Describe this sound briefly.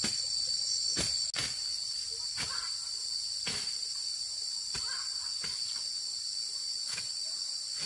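Steady high-pitched chorus of insects, with scattered light clicks and taps over it.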